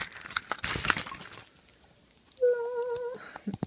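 Plastic gashapon capsules and their wrapping crinkling and crackling as they are handled for about the first second and a half. After a pause comes a short hummed note with a slight waver, then a few light clicks just before the end.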